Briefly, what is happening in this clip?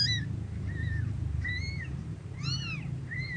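Newborn kittens mewing.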